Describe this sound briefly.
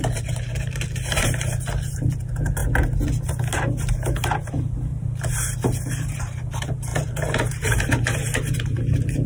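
Notebook paper being folded and creased by hand: soft crinkling and rubbing with scattered sharp crackles, over a faint steady low hum.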